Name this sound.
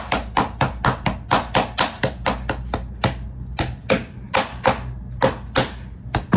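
hand slap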